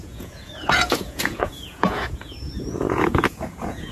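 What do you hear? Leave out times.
Dry areca nut leaf sheath crackling and clicking as it is handled, folded and pinned into a cap, with sharp knocks scattered through.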